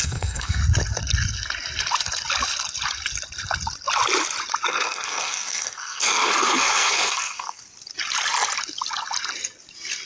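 Water sloshing lightly, then a cast net hitting the river surface with a splash about two-thirds of the way in, the loudest sound. A few smaller splashes follow as it sinks.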